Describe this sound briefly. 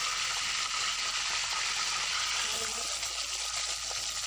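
Hot oil sizzling loudly and steadily in an aluminium kadai as fresh curry leaves and green chillies fry in the tempering.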